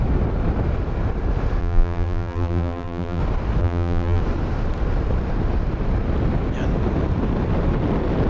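Steady wind rush over the microphone of a moving motorcycle, with road noise underneath.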